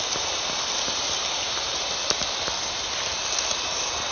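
N-gauge model trains running on track: a faint steady whir with light, irregular clicking.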